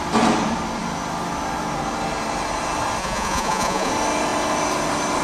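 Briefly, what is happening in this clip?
Steady running hum of a powered-up CNC Swiss turn lathe, several steady tones layered together.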